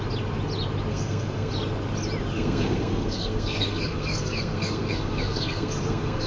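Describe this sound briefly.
Birds chirping: short, high, falling chirps scattered throughout.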